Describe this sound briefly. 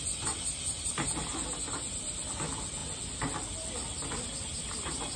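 Cicadas in the surrounding trees.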